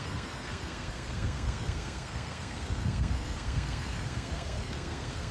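Heavy downpour: dense, steady rain hiss pouring onto trees and a paved terrace, with a brief low thump about two and a half seconds in.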